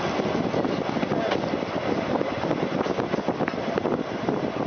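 Narrow-gauge electric rack railway train running, heard from on board: a steady rumble and clatter of wheels on the track, with many small clicks and rattles.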